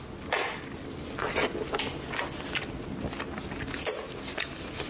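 Plastic-gloved hands handling and pulling at a cooked sheep head: scattered sharp clicks and crackles of the gloves and wet meat, about a dozen over a few seconds.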